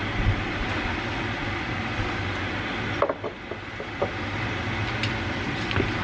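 A steady hiss of kitchen noise, with a few light knocks and clatters, the clearest about three and five and a half seconds in, as items on the counter are handled.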